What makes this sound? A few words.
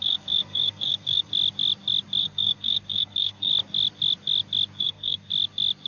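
cricket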